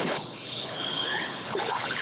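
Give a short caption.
Otters splashing in water at feeding time.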